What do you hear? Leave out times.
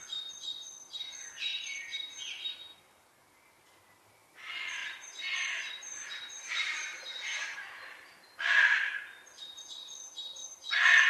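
Crows cawing: runs of harsh, repeated caws with short pauses between the runs.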